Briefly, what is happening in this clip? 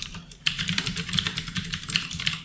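Typing on a computer keyboard.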